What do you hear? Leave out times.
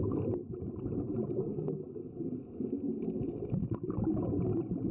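Muffled underwater rumble and gurgling of water moving against a camera held underwater, with scattered clicks and a few brief bursts of higher hiss.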